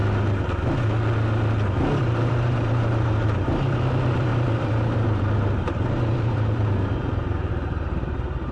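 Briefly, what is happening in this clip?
Motorcycle engine running under way with heavy wind and road rush.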